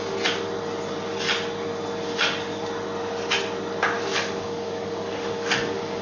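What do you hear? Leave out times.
Nessmuk knife blade shaving willow wood while carving a spoon.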